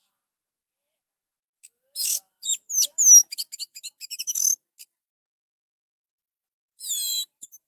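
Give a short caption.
Orange-headed thrush singing in four separate bursts of high, varied whistled phrases and glides, with silence between them.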